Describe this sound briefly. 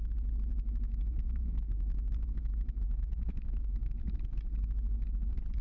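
Steady low rumble of the camera vehicle driving slowly up a mountain road, engine and road noise with no break.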